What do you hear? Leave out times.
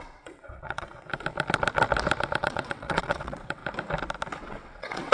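A floorball goalie's pads and gear scraping and scuffing across a hall floor in two longer stretches, with several sharp knocks from the ball and sticks.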